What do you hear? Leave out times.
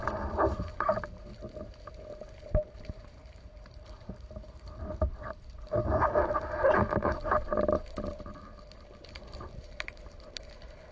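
Underwater sound heard through a diving camera housing on a breath-hold spearfishing descent.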